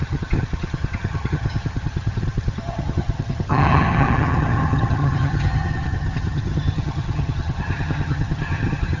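Wind buffeting the microphone, a constant low rumble, with a sudden burst of broader noise about four seconds in that fades over a second or two.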